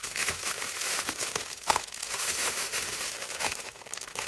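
Clear plastic wrap crinkling and crackling continuously as hands grip and work it around a toy ball, with a few sharper cracks.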